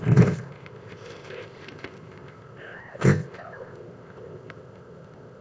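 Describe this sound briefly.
Sleeping cat snoring.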